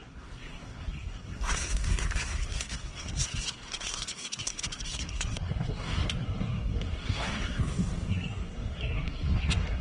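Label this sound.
boat on water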